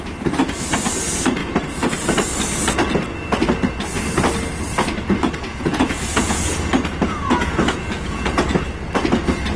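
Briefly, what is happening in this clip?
Passenger train of bilevel coaches passing close by, its wheels clicking rapidly over the rail joints.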